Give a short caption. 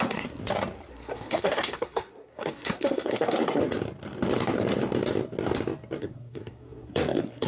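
Beyblade Burst spinning tops whirring and clicking against each other and the plastic stadium bowl.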